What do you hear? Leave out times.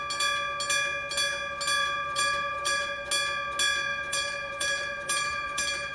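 Kyosan electric level-crossing bell (denshō) ringing with even, rapid, unbroken strokes, a clear struck-bell tone. It is the crossing's warning that a train is approaching.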